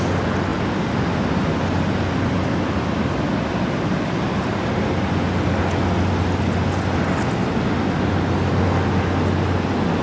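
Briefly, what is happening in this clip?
Steady rushing of the upper Niagara River rapids pounding around a wrecked iron scow.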